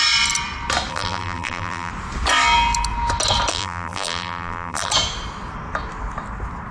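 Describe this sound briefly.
Adjustable wrench clinking and clanking against the brass fitting on a propane tank valve while the reverse-threaded torch hose connection is tightened.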